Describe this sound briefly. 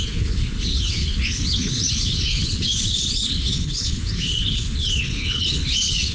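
A dense chorus of many small birds chirping and twittering over one another without a break, over a steady low rumble.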